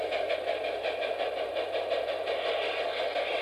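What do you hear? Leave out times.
An engine running steadily with a fast, even pulsing.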